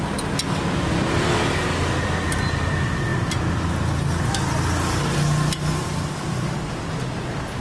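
Street traffic: a motor vehicle's engine running close by, a steady low hum, with a few faint sharp clicks over it.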